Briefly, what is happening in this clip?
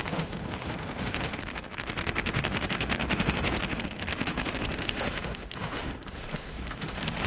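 Dry shelled corn shaken out of a plastic bag.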